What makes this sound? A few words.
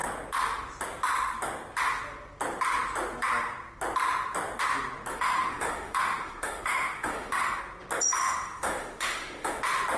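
table tennis ball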